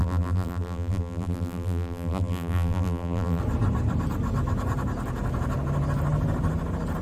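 Rubber eraser rubbing quickly back and forth over sketchbook paper, erasing a pencil drawing.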